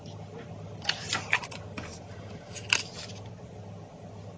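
Pages of a glossy magazine being turned by hand: a few soft paper crinkles and swishes over a faint steady low hum.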